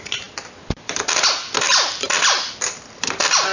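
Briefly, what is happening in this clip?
Power impact wrench on a car's wheel bolts.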